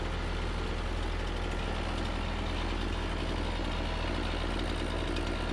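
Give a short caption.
Mahindra tractor's diesel engine running steadily as it works the front-end loader, lifting a load of wood slabs.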